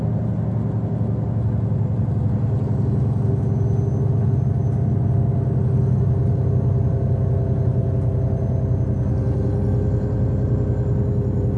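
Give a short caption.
MAN D2866 inline-six diesel of a Neoplan Centroliner city bus running, heard inside the rear of the passenger cabin as a steady drone with a faint high whine.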